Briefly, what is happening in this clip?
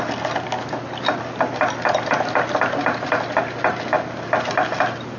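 Wire whisk beating milk into a wet peanut-butter batter in a ceramic bowl.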